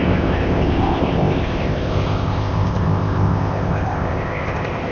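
Steady low rumble of idling vehicles and street traffic.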